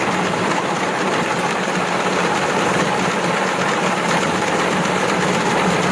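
Rice combine harvester's diesel engine running steadily while it cuts rice, a continuous even engine hum with no breaks.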